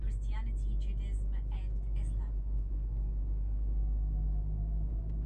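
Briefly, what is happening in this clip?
Inside a moving tour bus.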